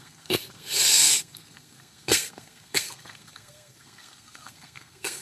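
A large swamp turtle hisses once, a short forceful breathy hiss about half a second in. A few sharp knocks and clicks fall around it.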